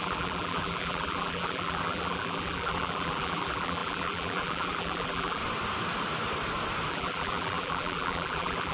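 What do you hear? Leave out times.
Ares I five-segment solid rocket booster in a static test firing, mid-burn, its exhaust making a loud, steady rushing noise that does not change.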